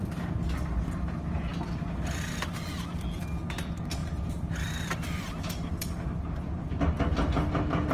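A steady engine drone with scattered sharp clicks and metal ticks from wire and rebar being handled. About six and a half seconds in, a regular pulsing of about three beats a second comes in over the drone.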